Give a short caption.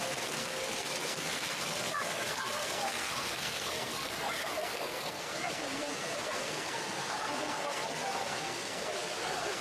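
Ground-level fountain jets of a splash pad spraying and splattering onto wet pavement, a steady rushing hiss.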